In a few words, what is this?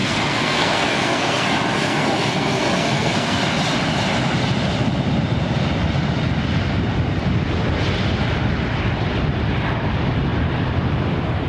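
jet engine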